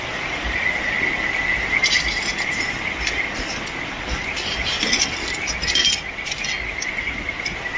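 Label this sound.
insect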